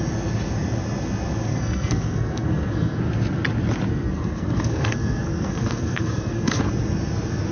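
Steady low hum of a supermarket's open refrigerated display case and store ambience, with a few sharp clicks, the loudest about six and a half seconds in.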